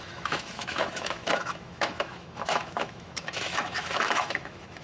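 Hobby knife scraping and cutting at the moulded plastic posts of a hollow plastic toy boat hull, irregular scratches and small clicks, with one sharp click a little over two and a half seconds in.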